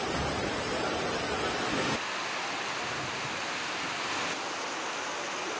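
Steady rushing of floodwater. About two seconds in, the sound changes abruptly and turns duller.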